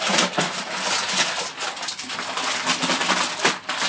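Plastic bag crinkling and rustling as it is handled, a dense run of irregular small crackles.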